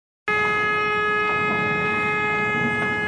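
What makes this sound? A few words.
mechanical drone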